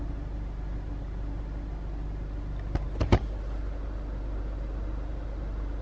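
Low steady rumble of a car heard from inside the cabin, with a couple of short knocks a little after two and a half seconds in.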